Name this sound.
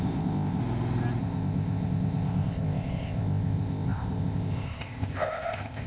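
fire hose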